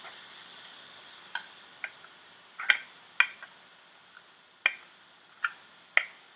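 Thin clear plastic dessert moulds clicking and crackling sharply as they are handled and set on the counter, several irregular clicks over a steady hiss.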